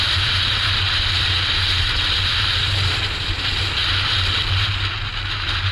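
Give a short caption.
Honda CRF230F single-cylinder four-stroke dirt bike engine running while riding, with wind noise on the microphone.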